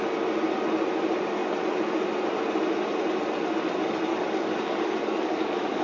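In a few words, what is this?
diesel locomotive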